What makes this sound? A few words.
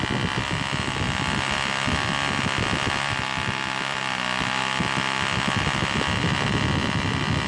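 model engine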